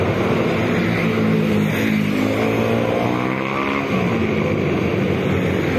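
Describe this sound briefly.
Motorcycle engine running under way, heard from the rider's seat, with wind on the microphone.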